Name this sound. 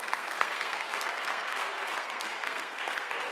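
applause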